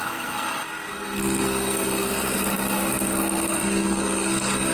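PM-728VT milling machine's end mill cutting a slot in metal on a heavy pass, taking the last 100 thou in one go: a steady hum and high whine that starts about one and a half seconds in and shifts in pitch about four seconds in.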